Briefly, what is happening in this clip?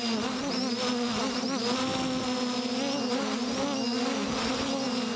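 Quadcopter's brushless motors and propellers buzzing, heard close up from a camera on the frame.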